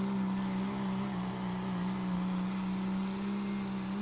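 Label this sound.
diesel truck engine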